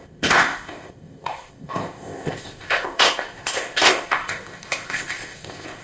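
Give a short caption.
Kitchen handling clatter: a run of knocks, clicks and rustles as a pot, a small plastic tub of garlic cloves and a plastic cutting board are handled on a gas hob and counter.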